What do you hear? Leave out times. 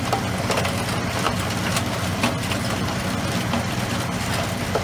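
A 24 by 16 hammer mill, driven by a 30 horsepower three-phase electric motor, running steadily while it grinds hard rock ore into a wet slurry: a dense, even crackle of small impacts over a steady low hum.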